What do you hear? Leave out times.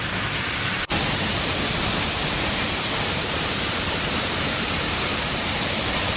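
Steady rushing hiss of a coffee bean colour sorter at work, green beans streaming out of its outlet chute into a woven sack.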